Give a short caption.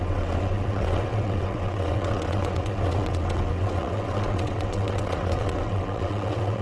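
A steady mechanical hum, with a few faint clicks of a small metal lighter cap being handled and twisted.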